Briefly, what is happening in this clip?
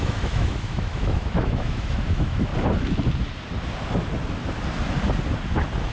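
Sea waves breaking and washing over rocks, with heavy wind buffeting the microphone.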